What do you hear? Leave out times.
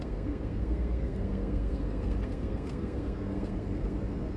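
Steady low mechanical hum of running machinery, with a constant drone underneath. A few faint, crisp clicks come through now and then as the cat crunches dry kibble.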